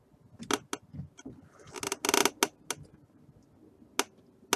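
Computer mouse clicks: a string of sharp single clicks, with a quick cluster of them about two seconds in.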